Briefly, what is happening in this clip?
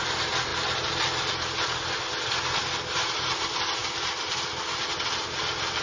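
A tractor engine runs steadily under load, driving a PTO-powered grass and fodder blower.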